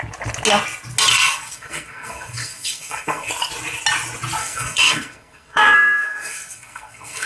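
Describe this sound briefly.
Metal utensils scraping and clinking against a metal wok and a china plate while coconut curry is stirred and ladled out.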